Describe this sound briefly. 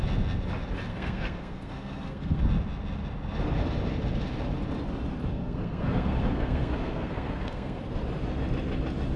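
Ride on a Doppelmayr detachable quad chairlift.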